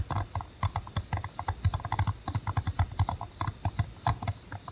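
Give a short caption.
Steel carving knife cutting into a seal stone.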